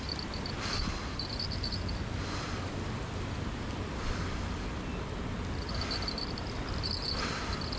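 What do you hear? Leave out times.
Wind buffeting the microphone over a steady low rumble.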